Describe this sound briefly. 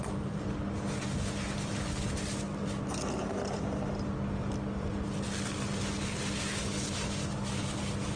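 Small metal motor-fader parts being handled over a steady low hum, with a few sharp clicks.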